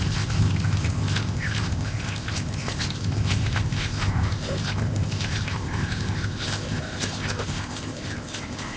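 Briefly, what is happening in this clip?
A hand working fish pieces through a wet spice paste in a steel bowl: soft squelches and many small clicks against the metal, over a steady high-pitched whine.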